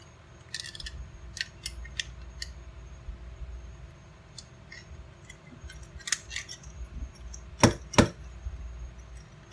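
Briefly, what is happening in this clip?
Scattered small metallic clicks and clinks of a screwdriver working the terminal screws of a plastic generator-cord plug, with now and then a sharper click, over a steady low hum.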